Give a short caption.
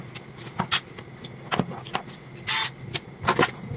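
Light handling noises: scattered clicks and knocks as a DC charging plug is pulled from a homemade PVC-pipe coffee mixer and the cable is laid on a cutting mat.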